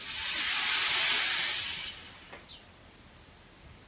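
A long breath blown out through the mouth, a steady hiss that swells and fades over about two seconds: the exhale cued for the corkscrew's leg rotation.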